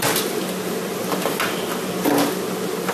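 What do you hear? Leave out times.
A baby's hands tapping and patting a plastic high-chair tray while picking up cereal: a few light taps.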